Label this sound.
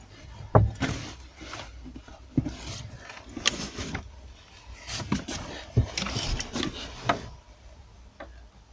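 car interior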